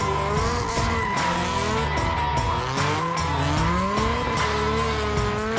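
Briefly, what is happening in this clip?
Turbocharged Toyota 86 flat-four engine revving hard, its pitch swinging up and down.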